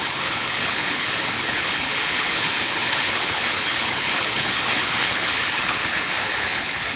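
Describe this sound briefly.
Ground fountain fireworks spraying sparks.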